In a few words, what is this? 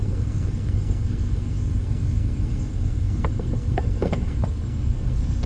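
metal key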